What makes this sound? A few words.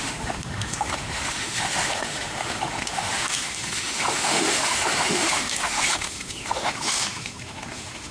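water splashing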